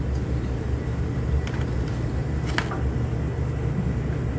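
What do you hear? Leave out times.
A steady low mechanical hum fills the room.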